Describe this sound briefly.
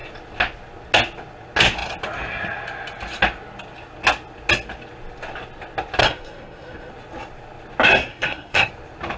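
Irregular clicks, knocks and clanks of a DVD drive's sheet-metal cover and frame being pried apart and handled.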